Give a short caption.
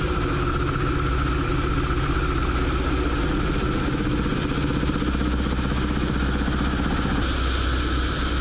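Turbine engines and rotor of a Ka-52 attack helicopter in flight, heard through cameras fixed to the airframe: a loud, steady drone with engine tones.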